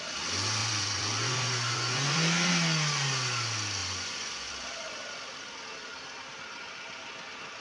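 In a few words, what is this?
car engine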